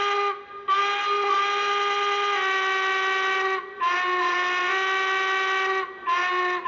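Recorded steam-locomotive whistle played through a Lionel sound passenger car's speaker. It sounds a series of steady blasts with short breaks between them: two long blasts, then a brief toot, then another blast starting near the end. It is a rich, old-time steam whistle.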